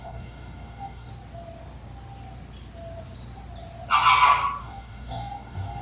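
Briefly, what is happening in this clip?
Small birds chirping: many short, high-pitched chirps throughout.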